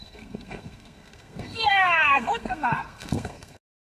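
A loud high-pitched cry falling in pitch, about half a second long, followed by a couple of shorter cries and a few knocks; the sound cuts off abruptly just before the end.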